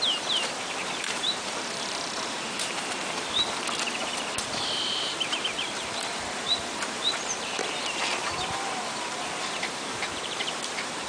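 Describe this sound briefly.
Small songbirds chirping and trilling over and over, with short rising notes and rapid trill bursts, over faint rural background noise. There are a few sharp clicks scattered through.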